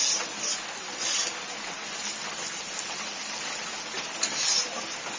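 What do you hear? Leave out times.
Sliced onions frying in hot oil in an iron kadai: a steady sizzle with a few scrapes and clicks of a metal spatula.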